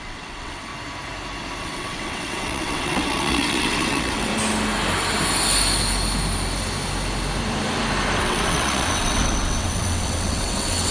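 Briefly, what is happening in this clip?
Two coupled Class 159 diesel multiple units drawing into a station.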